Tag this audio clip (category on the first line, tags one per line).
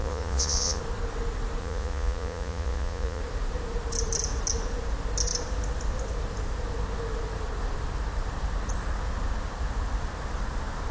Soundscapes > Nature
raspberry-pi
meadow
field-recording
nature
phenological-recording
alice-holt-forest
soundscape
natural-soundscape